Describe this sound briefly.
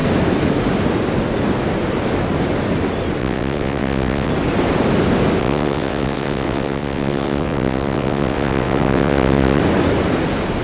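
Small waves washing onto a sandy beach.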